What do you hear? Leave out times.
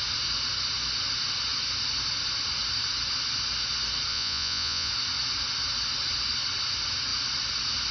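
Steady FM receiver hiss from a software-defined radio tuned to the empty 30.22 MHz paging channel, with no signal present.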